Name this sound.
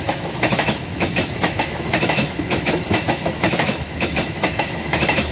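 passenger train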